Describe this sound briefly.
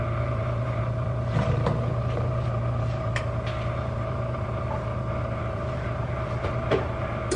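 A steady low hum with a couple of held tones, with scattered light taps and clicks as diced carrots are tipped into a pot on the stove.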